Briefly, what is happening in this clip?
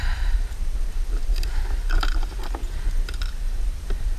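Steady low wind rumble on the microphone, with scattered small clicks and rustles as a gloved hand handles a freshly caught fish and gear in the kayak.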